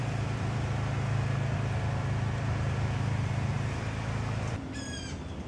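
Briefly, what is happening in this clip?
Steady low hum with an even hiss of background noise.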